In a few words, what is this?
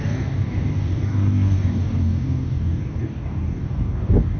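vehicle engine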